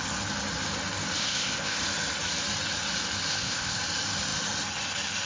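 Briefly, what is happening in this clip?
Beef steak sizzling as it fries in oil in a saucepan, a steady hiss.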